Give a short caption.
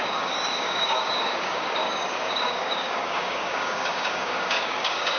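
Tracked side-boom rerailing machines handling a derailed coal hopper car.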